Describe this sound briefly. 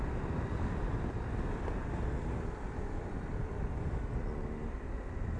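Cruiser motorcycle engine running hard at speed, heard from the rider's helmet with heavy wind rush.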